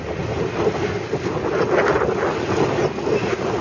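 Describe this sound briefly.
Double-stack intermodal well cars rolling past: a steady rumble of steel wheels on the rails, with a few knocks as the wheels pass over the track.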